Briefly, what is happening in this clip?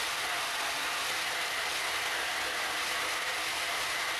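Hand-held hose spray nozzle jetting a steady hiss of water against a silkscreen's mesh, rinsing out the still water-soluble emulsion to open up the stencil.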